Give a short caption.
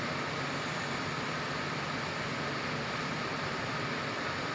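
Mercedes-Benz intercity coach's diesel engine idling: a steady, even hum and hiss that does not change.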